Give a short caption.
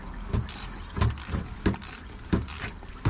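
3/8-inch ratchet clicking in short back-and-forth strokes, driving a cap wrench that tightens a plastic oil filter housing cap down to snug. The clicks come in irregular clusters.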